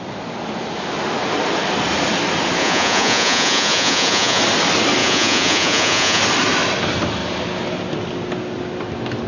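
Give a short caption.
Automatic car wash spray hitting the car, heard from inside the cabin.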